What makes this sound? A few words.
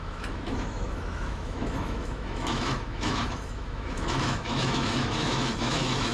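truck engine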